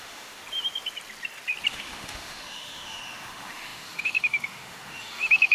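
Bald eagles calling: several short runs of quick, high chittering notes, each dropping slightly in pitch, the loudest near the end, over a steady background hiss.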